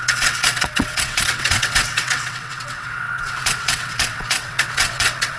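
Airsoft gunfire in a plywood arena: a rapid, irregular run of sharp clicks and snaps from shots and BBs striking the wooden walls, in two bursts about a second apart.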